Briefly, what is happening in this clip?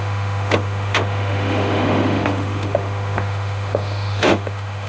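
A Land Rover drives up to a petrol pump and stops.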